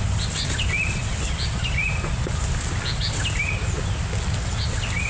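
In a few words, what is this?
bird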